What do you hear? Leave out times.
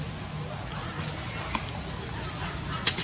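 Steady high-pitched insect drone over a low rumbling background noise.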